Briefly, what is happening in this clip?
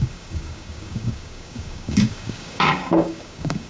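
Small clicks and knocks of a screwdriver and metal parts as the retaining screw of an unloader valve is driven into a compressor pressure switch, scattered through.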